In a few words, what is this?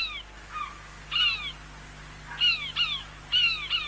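bird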